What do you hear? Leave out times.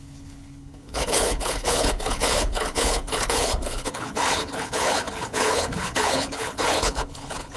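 A zucchini being grated on a stainless steel box grater.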